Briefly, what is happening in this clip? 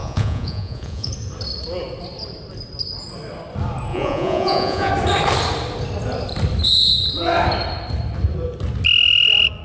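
Basketball game in an echoing gym: the ball bouncing on the hardwood court and players' feet moving, with players calling out to each other.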